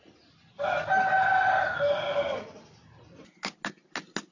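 A rooster crows once, a long call of nearly two seconds. About three and a half seconds in, a hatchet starts striking a piece of wood on a chopping stump in quick, sharp knocks, several a second.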